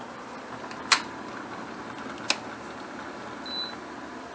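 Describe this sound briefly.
Scattered knocks and clicks of kitchen utensils at irregular times.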